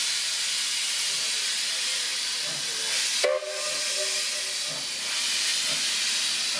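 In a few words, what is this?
steam locomotive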